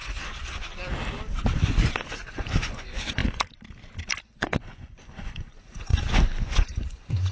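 Choppy surface water sloshing and splashing against a camera housing held at the waterline, with low rumbling surges as waves wash over it and a couple of sharp clicks about halfway through.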